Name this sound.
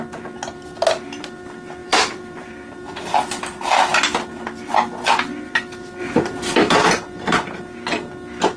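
miter saw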